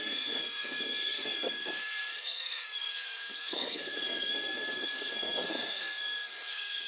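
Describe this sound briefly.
Handheld electric angle grinder with a gray buffing wheel running at a steady high whine that dips slightly now and then as the wheel is pressed onto a welded metal tube, over repeated bursts of rubbing as it buffs out scratches and weld marks.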